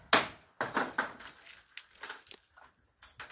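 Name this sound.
knocking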